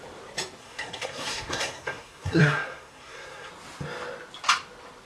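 Irregular clinks and knocks of small hard objects being handled. The loudest knock, about two seconds in, has a low thud, and a sharp click comes near the end.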